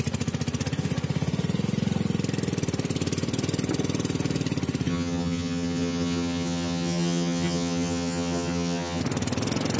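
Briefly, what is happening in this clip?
Small boat engine running under way.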